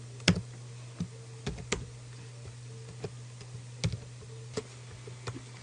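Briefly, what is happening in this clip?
Computer keyboard being typed on: a dozen or so separate key clicks at uneven, unhurried intervals, over a steady low hum.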